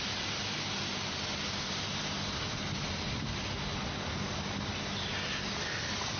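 Steady rushing hiss with a faint low hum beneath it.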